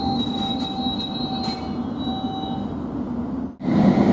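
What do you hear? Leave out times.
London Underground S8 Stock train running on the track beside the platform. Its traction motors whine down in pitch as it slows, with high wheel squeal and clicks near the stop. After a break the motor whine climbs in pitch as a train gathers speed.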